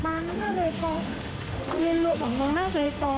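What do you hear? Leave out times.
A Toyota Tundra pickup's engine running low and steady as the truck is crept slowly into a parking space, under a person talking.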